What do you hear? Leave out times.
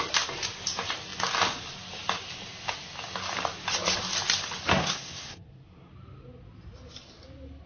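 Chicken feet frying in hot oil in a wok.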